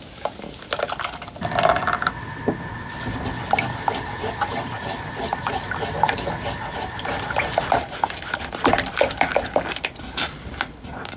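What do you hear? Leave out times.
Silicone spatula stirring and scraping thickening custard in an enamel pot over high heat.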